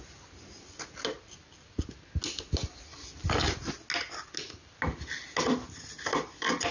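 Screwdriver tip clicking and scraping against the drain screw of a Honda GL1100 carburetor float bowl: a string of short, irregular clicks and scrapes that come thicker after the first couple of seconds.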